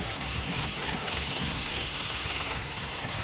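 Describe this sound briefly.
Steady hiss and uneven low rumble, with faint voices in the background.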